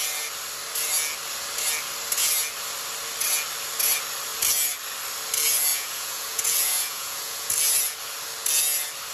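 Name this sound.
angle grinder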